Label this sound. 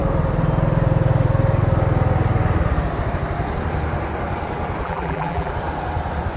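truck engine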